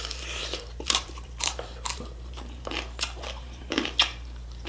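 Close-miked biting and chewing of crispy pata, deep-fried pork knuckle with crackling skin: sharp, irregular crunches about every half second, with quieter chewing between.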